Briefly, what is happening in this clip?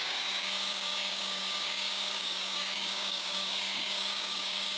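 Abrasive chop saw cutting through steel square tube, its cutting noise wavering in pitch as the blade bites.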